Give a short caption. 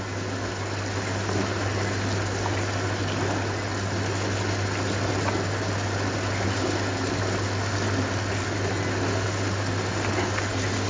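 Salted water at a rolling boil in a stainless steel pot, blanching borage leaves: a steady bubbling noise over a steady low hum.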